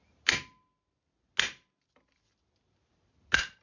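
Hammer striking a steel pin punch set on a hard drive's spindle hub, driving the spindle motor out of the aluminium casing held in a vise. Three sharp metallic taps, the last the loudest, the first two leaving a brief ring.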